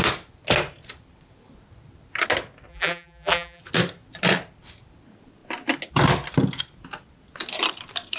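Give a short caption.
Lego Technic plastic parts being handled and snapped together by hand: sharp plastic clicks and clatter at irregular intervals.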